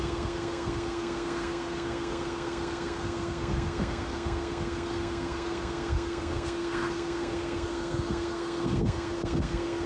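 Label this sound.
car engine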